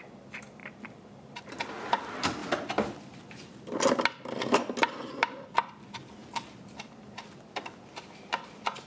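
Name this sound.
knife cutting watermelon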